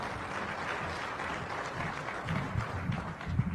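Audience applauding, the clapping slowly dying away toward the end.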